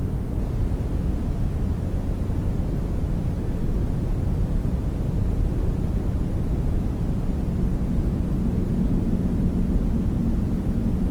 I put the mikes into empty foxhome on the mound. Sounds are: wind outside and tractor in the distance
Lithuania